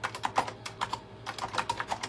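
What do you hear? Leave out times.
Typing on the Tandy TRS-80 Model 102's built-in full-travel keyboard.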